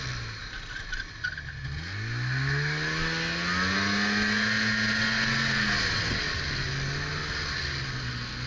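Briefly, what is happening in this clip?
Snowmobile engine running under way, its pitch rising and falling as the throttle is opened and eased.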